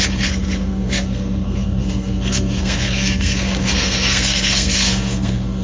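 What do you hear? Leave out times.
Paper towel rubbing over an oiled carving knife's blade and wooden handle, wiping off the excess vegetable oil: soft faint scuffing, with a steady low hum underneath.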